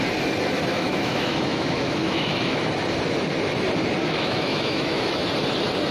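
Hybrid UV inkjet printer running mid-print, a steady mechanical rushing noise from the machine and its moving print carriage.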